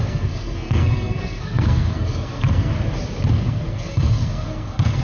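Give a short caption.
Basketball being dribbled on the court.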